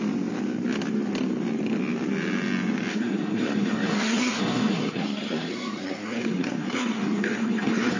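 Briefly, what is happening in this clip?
Yamaha Exciter 150 motorcycle engines running steadily.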